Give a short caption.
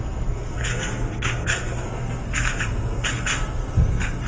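3x3 Rubik's cube being turned at speedsolving pace: a fast, irregular run of short plastic clicks and clacks as the layers snap round.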